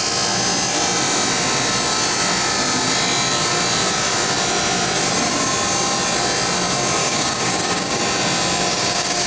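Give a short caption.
Woodworking machinery running steadily in a wood shop, a dense mechanical din with a high hiss.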